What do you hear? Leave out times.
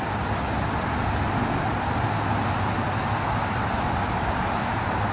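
Hubsan X4 micro quadcopter's propellers buzzing steadily in flight, heard over a continuous outdoor rush with a low hum underneath.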